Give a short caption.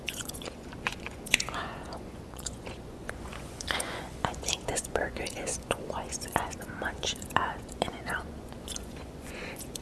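Close-miked chewing of a mouthful of burger and fries, with many small wet mouth clicks and smacks coming irregularly throughout.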